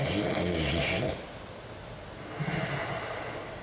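A person snoring: one snore over the first second or so, then a fainter second snore a little past the middle.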